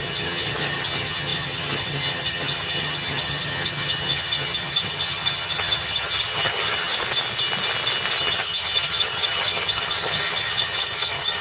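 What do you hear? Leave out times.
Amtrak Pacific Surfliner passenger train of bilevel cars rolling past and pulling away.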